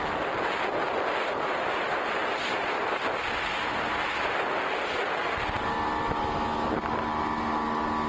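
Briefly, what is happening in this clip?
Motorboat engine running at a steady pitch, with wind and water noise.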